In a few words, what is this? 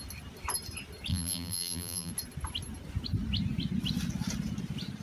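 bird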